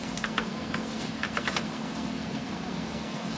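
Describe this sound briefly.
Steady mechanical hum with a rushing, air-like hiss, like a ventilation fan running.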